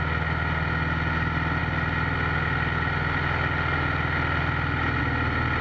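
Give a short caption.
Piper PA-12 Super Cruiser's engine and propeller running steadily in cruising flight, heard inside the cabin.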